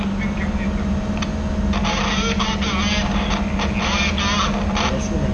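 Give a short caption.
Steady machinery hum of a ship's engine control room.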